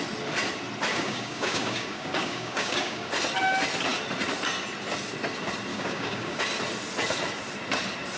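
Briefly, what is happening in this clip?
Train cars of an E531-series electric multiple unit rolling past, towed by a locomotive, with a steady run of wheel clicks over rail joints.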